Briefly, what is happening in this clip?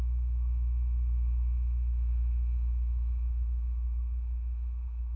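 Massey Ferguson tractor and its rotary cutter running as it mows the field.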